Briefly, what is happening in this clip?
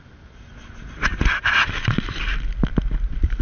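Metal scraping and clattering from the concrete mixer's steel delivery chute being worked and swung out, with sharp clanks. It comes in two bouts.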